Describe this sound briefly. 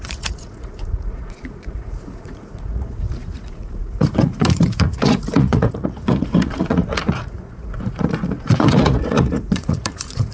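Irregular knocks and rattles of gear being handled aboard a fishing kayak.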